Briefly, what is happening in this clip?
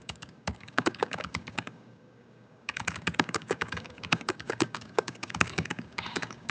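Typing on a laptop keyboard.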